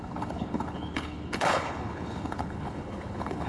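Skateboard wheels rolling over stone paving, with a light clack about a second in and then one sharp clack of the board hitting the ground about one and a half seconds in.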